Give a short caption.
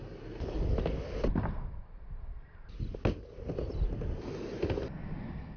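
Skateboard wheels rolling back and forth across a mini ramp, a steady low rumble broken by several sharp clacks of the board and trucks striking the ramp.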